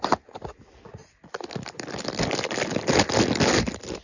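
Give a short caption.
Hands opening a small cardboard toy box and handling the die-cast model car inside: irregular rustling, scraping and tearing of cardboard with small clicks and rattles.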